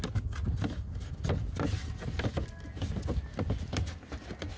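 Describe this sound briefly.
Plastic interior side trim panel of a 2016 Mercedes-Benz S550 being handled and worked into place.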